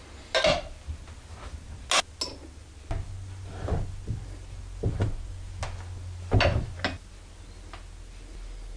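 Scattered metallic clicks and knocks from a Honda SL125 front wheel hub being handled and worked on a hand-lever arbor press while new wheel bearings are pressed in. A sharp click about one and a half seconds in is the loudest, with softer knocks following every second or so.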